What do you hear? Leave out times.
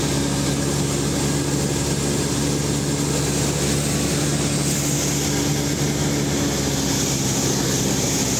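Cessna 172's engine and propeller running steadily in flight, heard from inside the cockpit as a constant low hum.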